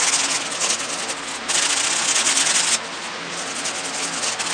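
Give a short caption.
Hand sanding of body filler on a truck cab's door pillar with a folded sheet of sandpaper: a steady scraping with a few short pauses.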